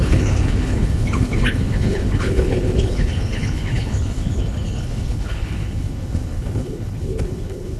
Beveren, Belgium - Doel church
The solo bell of Doel church, ringing nine on the morning.